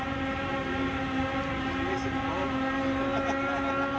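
A Sea-Doo jet boat and a Ski-Doo snowmobile skimming across the water at full throttle: one steady high-revving engine note that slowly grows louder as they approach.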